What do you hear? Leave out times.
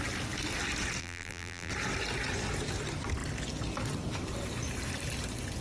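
Water pouring and trickling from a plastic bucket into another bucket, a steady splashing that goes on with changes in character.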